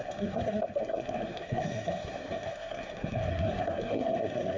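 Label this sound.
scuba bubbles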